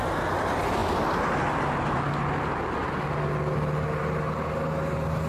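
A 2012 Daihatsu Gran Max pickup driving, with its engine and road noise heard from inside the cab: a steady, loud engine note over a broad rush of road noise.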